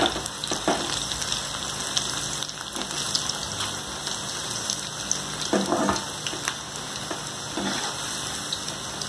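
Batter-coated cauliflower florets deep-frying in very hot oil in a kadai: a steady crackling sizzle, briefly louder about five and a half seconds in.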